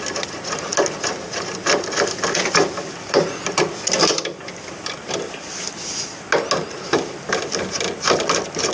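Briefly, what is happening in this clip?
Hand tools working on wiring and screws inside an electrical cabinet.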